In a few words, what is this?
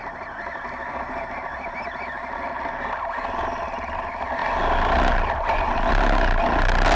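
engine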